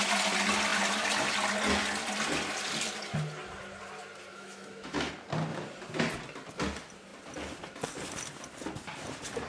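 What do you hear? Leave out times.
Toilet flushing: a rush of water broken by gurgles and knocks.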